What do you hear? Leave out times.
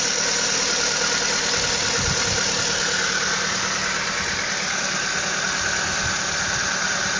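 Kia car engine idling steadily, with a ticking noise over a steady high hum. The tick is the one this car makes on a morning cold start, lasting about a minute.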